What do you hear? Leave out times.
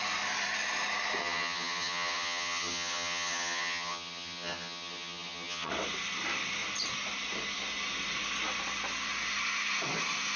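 Dental suction hissing steadily.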